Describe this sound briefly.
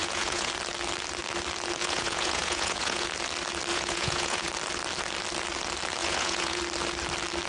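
Steady rain hiss.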